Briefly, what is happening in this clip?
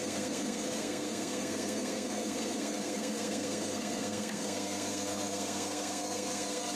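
FDB Maschinen Turner 250x550 bench lathe running under power longitudinal feed, turning a metal bar with a deep cut of about 1.5 mm per side: a steady machine hum and whine with the noise of the cutter in the metal. The pass is clean.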